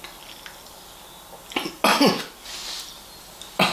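A man coughing: a short double cough about two seconds in, then another cough near the end.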